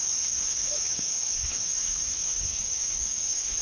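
Steady, high-pitched drone of an insect chorus, such as cicadas, running unbroken. Faint soft footfalls on leaf litter sound underneath.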